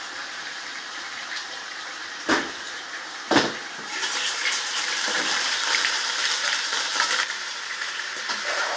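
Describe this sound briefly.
Raw chicken pieces frying in hot oil in a nonstick frying pan on high flame: a loud sizzle with spatula scrapes and knocks against the pan.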